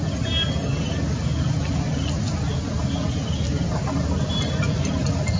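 Low, steady rumble of a distant Airbus A320's CFM56 jet engines as the airliner flares and touches down.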